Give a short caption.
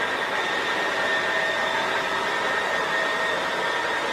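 Shark Rotator upright vacuum cleaner switching on.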